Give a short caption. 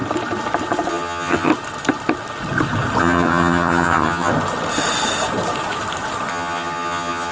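Underwater sound of a scuba diver breathing through a regulator.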